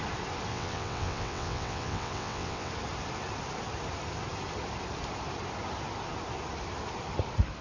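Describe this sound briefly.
Torrential rain pouring down in a dense, steady hiss.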